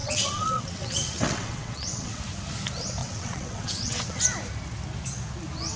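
Short, high rising chirps repeating roughly once a second, with a few fainter squeaky calls, over a steady low hum.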